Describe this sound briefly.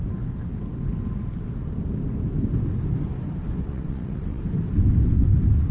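Light rain falling on a pond under a long rumble of thunder.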